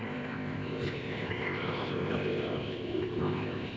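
Heavy construction machinery's engine running steadily, a continuous pitched hum whose pitch wavers slightly around the middle.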